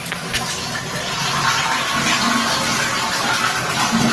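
Toilet tank being flushed with its water supply shut off: a couple of clicks just after the start, then the steady rush of water draining from the tank into the bowl, with no refill.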